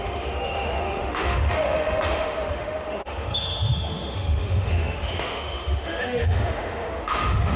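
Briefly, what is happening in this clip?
Badminton rally: sharp cracks of rackets striking the shuttlecock at irregular intervals, with dull thuds of players' feet on the court, echoing in a large hall.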